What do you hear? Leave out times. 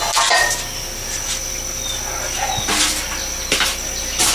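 Concrete mixer parts and their packaging being handled.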